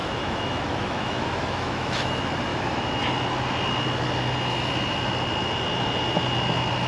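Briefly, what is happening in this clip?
A steady low mechanical drone from a distant motor.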